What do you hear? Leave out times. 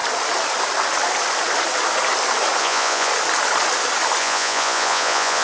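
Steady rushing of whitewater on a canoe slalom course, an even hiss with no breaks, growing slightly louder.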